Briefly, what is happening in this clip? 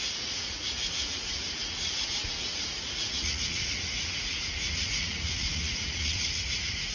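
Night-time forest ambience: a steady, high-pitched chorus of night insects over a low rumble that swells and fades.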